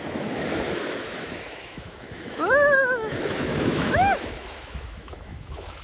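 Small waves washing in over the sand and around bare feet at the water's edge. Two short high cries, each rising then falling, come about two and a half and three and a half seconds in.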